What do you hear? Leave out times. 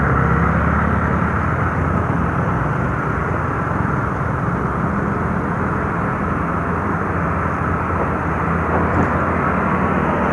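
Motor scooter underway in city traffic.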